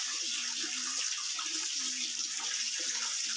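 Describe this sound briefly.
Water running steadily into a plastic bucket in a small tiled bathroom, with water poured from a plastic dipper splashing down.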